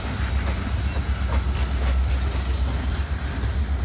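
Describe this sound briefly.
Passenger train of ICF coaches running past close by: a steady low rumble with repeated knocks of wheels over rail joints and points.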